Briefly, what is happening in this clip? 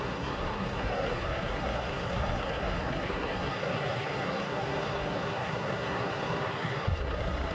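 John Deere utility tractor's diesel engine running steadily as the tractor drives slowly up onto a gooseneck trailer deck.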